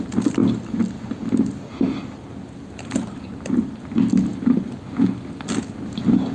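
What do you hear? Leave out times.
Dry apricot-coloured clay being bitten and chewed.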